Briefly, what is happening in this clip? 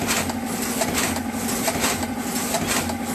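Vertical form-fill-seal pouch packing machine running, its sealing jaws and mechanism clacking over and over in a fast rhythm.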